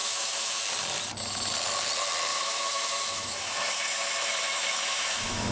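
Cordless electric ratchet whirring steadily as it runs a bolt in, with a brief break about a second in. It stops shortly before the end.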